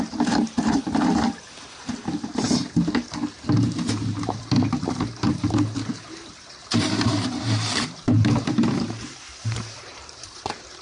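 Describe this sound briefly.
Water gurgling and glugging into plastic jerrycans as they are dipped into a stream and filled.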